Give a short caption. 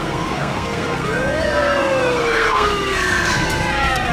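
Police car siren on fast yelp.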